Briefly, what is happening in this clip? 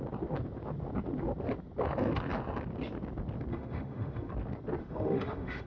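Wind buffeting the microphone of a moving vehicle, with road and engine noise from the convoy and a few short car-horn toots.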